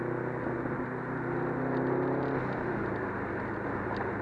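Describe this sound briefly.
Subaru WRX's turbocharged flat-four engine running at a steady cruise with road noise, heard from inside the cabin, with scattered faint ticks.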